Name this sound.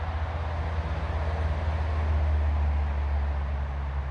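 vehicle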